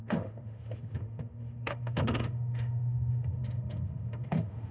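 Metal clicks and clinks of a long socket extension and wrench working on an engine's oxygen sensor to loosen it: single sharp clinks about a third of a second in and near two seconds, a quick cluster just after, and one more near the end, over a steady low hum.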